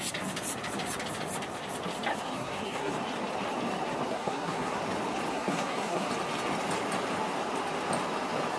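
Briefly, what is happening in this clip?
Narrow-gauge steam locomotives working passenger trains: steam hissing and the carriages clattering along the track.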